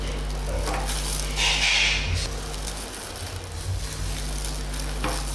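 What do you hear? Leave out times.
A plastic bowl handled and set down on a wooden tabletop by a gloved hand.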